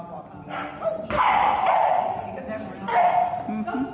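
A dog barking in two loud bursts, the first about one and a half seconds in and the second near three seconds.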